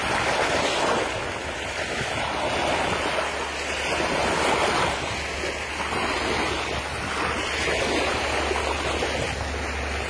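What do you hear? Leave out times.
Small waves lapping onto a sand beach.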